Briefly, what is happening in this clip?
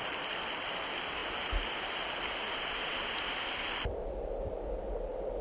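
Shallow stream running over a stony bed, a steady rushing hiss.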